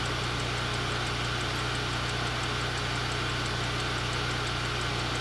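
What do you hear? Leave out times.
Semi truck's diesel engine idling steadily, heard from inside the cab.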